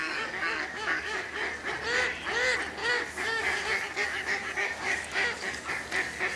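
A flock of waterbirds calling nonstop: many short, overlapping calls, several a second.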